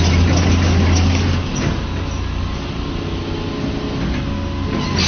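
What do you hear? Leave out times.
Radio-controlled model construction machinery running: a steady low engine-style hum.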